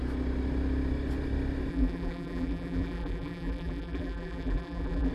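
Motorcycle engine running at a steady pitch while cruising, with road and wind noise.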